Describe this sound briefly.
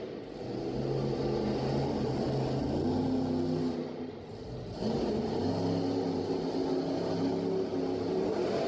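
Bigfoot monster truck's engine revving, its pitch rising and falling repeatedly.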